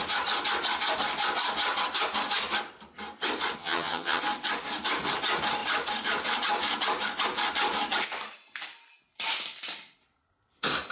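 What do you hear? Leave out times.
Hand hacksaw cutting through a steel chain link held in a vise. A few short, separate strokes start the cut.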